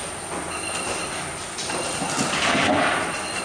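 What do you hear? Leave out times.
Medical sterilization pouch bag-making machine running, its feed, seal and cut cycle repeating in a regular rhythm of short mechanical clacks.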